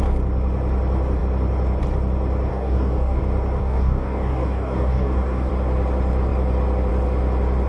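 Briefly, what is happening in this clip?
Steady engine drone and road noise heard inside a moving vehicle's cab.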